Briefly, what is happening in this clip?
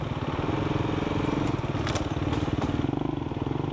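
Dirt bike engine running steadily at low revs while branches and twigs crackle and snap against the bike as it pushes through dense brush.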